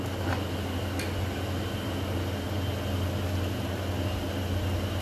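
Steady low mechanical hum, like a kitchen fan or appliance motor, with two light clicks about half a second and a little over a second in.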